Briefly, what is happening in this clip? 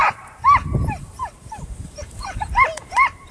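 Young border collie yipping and barking repeatedly while herding sheep.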